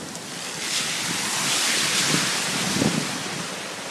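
Wind on the microphone over the steady rush of a flooded river. The noise swells through the middle, with low gusts buffeting the microphone a little past two and three seconds in.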